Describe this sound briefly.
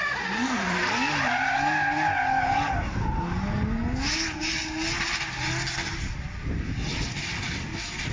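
A drift car's engine revving hard, its pitch swinging up and down as the car slides sideways.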